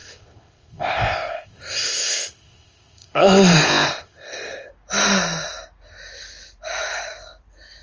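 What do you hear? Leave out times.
A woman gasping and blowing out hard, heavy breaths, about seven or eight in all.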